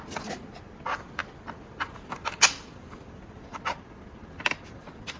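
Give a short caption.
Hands handling hard plastic parts: scattered clicks and knocks as a plastic stand is fitted to the back of a small monitor.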